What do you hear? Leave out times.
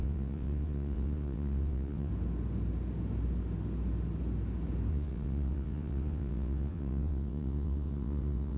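Lisunov Li-2's twin nine-cylinder radial piston engines droning steadily in flight, heard from inside the cabin as a loud, even low rumble.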